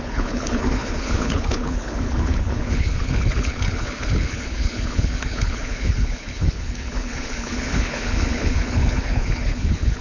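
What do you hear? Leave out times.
Wind buffeting the microphone in a gusting rumble, with a steady low hum underneath, typical of a camera carried along at speed.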